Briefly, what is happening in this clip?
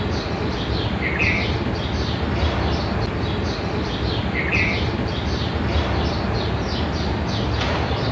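Black marker drawing strokes on a white board, faint and scratchy, over a steady background hiss and hum.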